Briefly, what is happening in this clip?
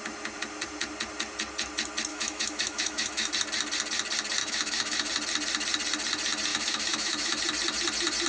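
Milling machine cutter enlarging the opening in a thin metal exhaust escutcheon plate, with a steady, fast, regular pulsing hum.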